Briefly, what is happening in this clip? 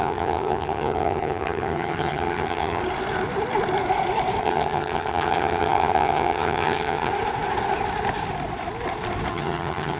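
Radio-controlled racing boat engines running at high speed on the water: a steady, high-pitched drone that swells and fades a little as the boats pass.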